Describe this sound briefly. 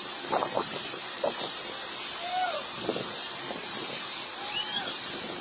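Insects chirring steadily in one continuous high buzz, with a few short scattered calls and faint voices over it.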